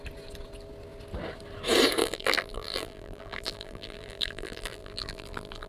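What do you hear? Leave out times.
Close-miked mukbang eating: wet chewing and biting on bullfrog meat with many small clicks, and four louder slurps as enoki mushrooms are sucked from spicy broth.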